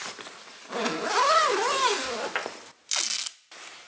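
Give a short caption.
Zipper of a soft guitar gig bag being pulled shut around an acoustic guitar, in several strokes whose pitch rises and falls with the pull.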